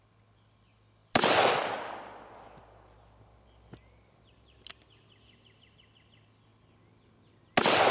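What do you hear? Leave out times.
Smith & Wesson Model 15 revolver firing .38 Special rounds.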